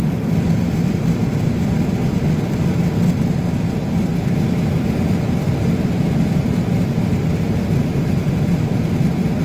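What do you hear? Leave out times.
Steady low drone of a jet airliner's cabin in flight: engine and airflow noise heard from a window seat, unchanging throughout.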